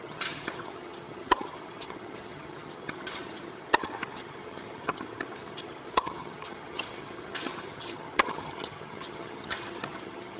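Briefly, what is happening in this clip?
Tennis balls struck back and forth with rackets in a groundstroke rally.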